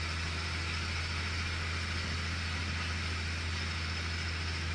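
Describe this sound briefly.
Diesel local train pulling out of a station and gathering speed, heard from an open carriage window.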